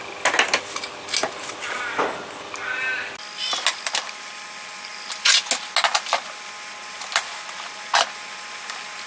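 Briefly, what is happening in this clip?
Torque wrench and socket working the transfer-case bolts up to 26 newton metres: irregular sharp metallic clicks and taps, some in quick clusters.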